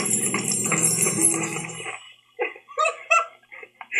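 Quick running footsteps with light clinking, over a low steady hum, stop abruptly about two seconds in. Then come a few short, high, squeaky vocal sounds, like stifled giggles or whimpers.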